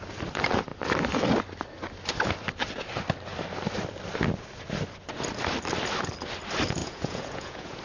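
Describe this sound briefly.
Hands rummaging through a fabric backpack: the material rustles and crinkles, with irregular knocks from straps, buckles and gear.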